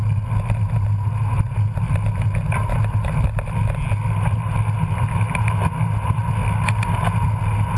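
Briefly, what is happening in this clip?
Steady wind rush and road noise on a bicycle-mounted camera's microphone as a road bike rides along pavement and picks up speed.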